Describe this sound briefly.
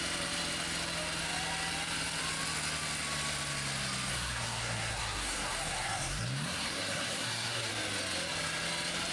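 Off-road 4x4's engine running and revving up and down under load as it is winched and driven up a steep bank.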